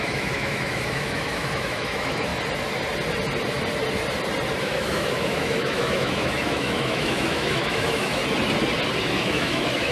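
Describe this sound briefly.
SR Merchant Navy class 35006, a three-cylinder 4-6-2 steam locomotive, moving slowly past at close range with a steady hiss of steam and rail noise.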